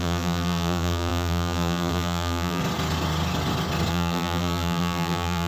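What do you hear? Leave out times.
Outrigger boat's engine running steadily under way, a constant low drone mixed with the rush of water and wind.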